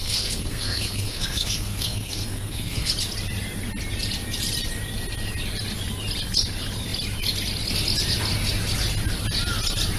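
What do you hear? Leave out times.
Dawn chorus of many small birds chirping and twittering densely and continuously, over a steady high-pitched hiss.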